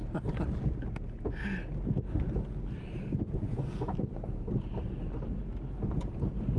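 Rumble of a vehicle heard from inside the cabin as it bounces along a rough, rocky dirt track, with many sharp knocks and rattles from the jolting.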